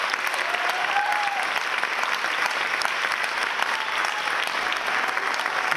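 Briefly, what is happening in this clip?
Audience applauding steadily, a dense sustained clapping of many hands.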